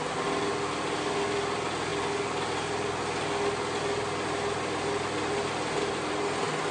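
Brother serger (overlocker) running steadily at speed, sewing a seam.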